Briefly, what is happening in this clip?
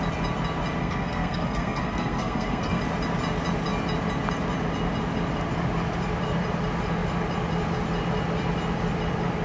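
Diesel locomotive engine running with a steady low drone as the Reading & Northern No. 2011 moves slowly along the yard track.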